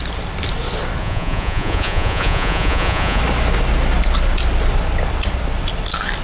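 A person chewing a mouthful of food by mouth-open mukbang eating, with irregular wet clicks and smacks, over a steady low hum.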